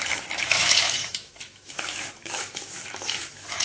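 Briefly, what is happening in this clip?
Washed split chickpeas (chana dal) pouring from a bowl into a clear plastic chopper jar.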